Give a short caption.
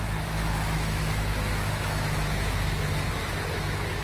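Road traffic: a vehicle passing on a nearby road.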